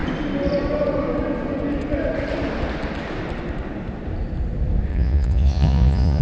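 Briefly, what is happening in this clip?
Futsal ball being kicked and bouncing on a wooden court in a large hall, with players' shouts echoing around it.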